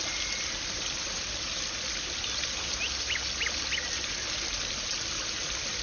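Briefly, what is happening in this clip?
Garden pond water splashing and trickling steadily.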